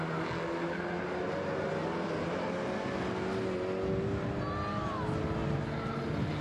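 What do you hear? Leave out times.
A pack of Lightning Rods saloon race cars running flat out around a short oval, several engines revving at once. Their pitch rises and falls continuously as the cars accelerate through the bends and pass by.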